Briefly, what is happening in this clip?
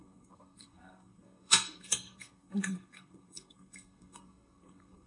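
Eating at the table: faint chewing and mouth clicks.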